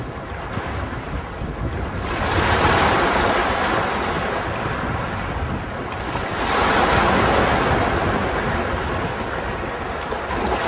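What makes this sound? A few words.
sea waves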